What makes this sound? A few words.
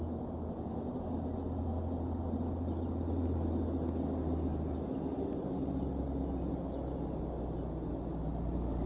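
engine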